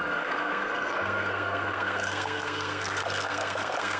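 Vertical slow juicer running steadily as it presses peeled oranges, a low hum joining about a second in. From about halfway there is a wet crackling as the fruit is crushed and juice runs out of the spout.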